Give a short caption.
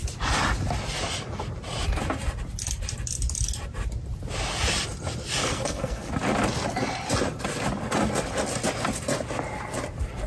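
Used diesel engine oil trickling from a tractor's sump drain hole into a part-filled drain pan, with a rag rubbing and scattered small clicks and scrapes from handling.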